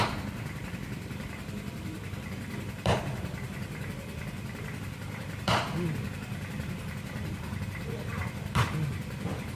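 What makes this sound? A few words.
knock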